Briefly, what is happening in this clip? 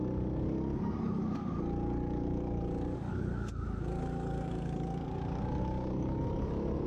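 Go-kart engine heard from the driver's seat, its pitch climbing on each straight and dropping back as the driver lifts for the corners, several times over.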